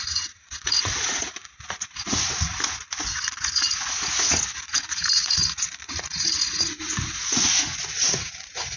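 A kitten scuffling with a small toy rat on a cloth lap close to the phone: continuous rustling and scratching of fabric, broken by many irregular small clicks and taps.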